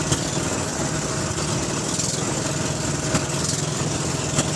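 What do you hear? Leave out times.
Outrigger boat's engine running steadily underway, with water rushing and splashing along the hull and a few sharp knocks as the boat meets the waves.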